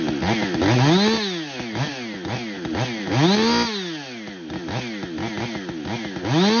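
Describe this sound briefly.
Husqvarna 560XP two-stroke chainsaw with a modified muffler running steadily.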